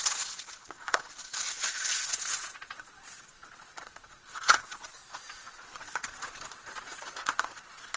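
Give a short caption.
A sealed box of Panini Select hockey cards being opened by hand.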